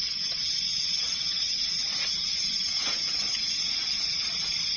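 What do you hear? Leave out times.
Steady, high-pitched chirring of night insects such as crickets.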